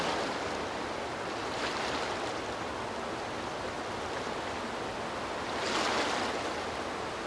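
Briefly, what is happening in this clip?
Gentle lagoon waves lapping at the shore.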